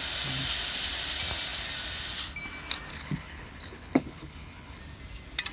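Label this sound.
spray can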